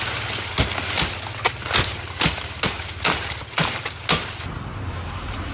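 A blade chopping sugarcane: a run of about nine sharp strikes at roughly two a second, ending shortly before the last second and a half.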